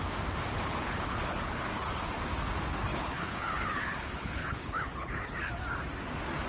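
Gentle ocean waves breaking and washing ashore in a steady rush, with a few brief faint calls around the middle.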